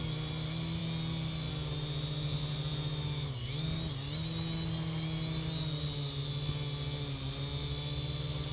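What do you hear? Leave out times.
Kaideng K70C quadcopter's motors and propellers buzzing steadily in a hover, heard from the GoPro mounted on the drone.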